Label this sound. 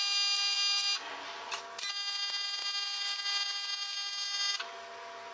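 TIG welder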